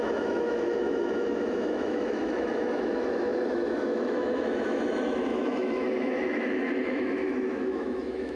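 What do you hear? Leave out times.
LGB garden-scale model train, a red Rhaetian Railway electric locomotive hauling coaches, running past close by with a steady rolling hum of wheels on track.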